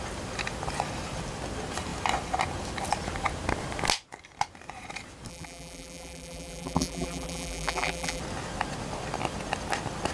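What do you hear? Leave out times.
Small plastic Playmobil toy parts clicking and tapping as they are handled and fitted together, in scattered irregular clicks.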